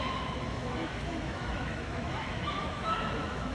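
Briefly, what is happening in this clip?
A basenji giving a few short, high-pitched, held cries, spread through the stretch, over the chatter of a crowd.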